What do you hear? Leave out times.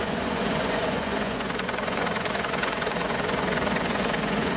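Fire and disaster-prevention helicopter hovering close overhead: loud, steady rotor and engine noise with a thin high-pitched whine over it.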